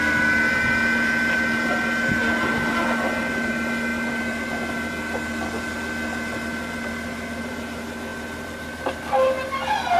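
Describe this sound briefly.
Diesel engine of a FAUR-built MBxd2 narrow-gauge railcar running as the railcar moves slowly away, its steady drone fading as it recedes.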